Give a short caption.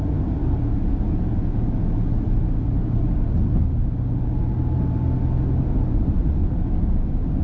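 A car driving at low speed: steady engine and road rumble.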